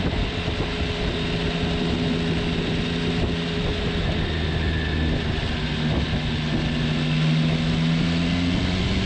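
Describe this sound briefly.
MV Agusta Turismo Veloce Lusso's three-cylinder engine running at road speed.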